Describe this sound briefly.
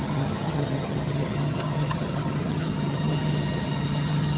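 Cicadas singing in a steady, loud drone over a low rumble.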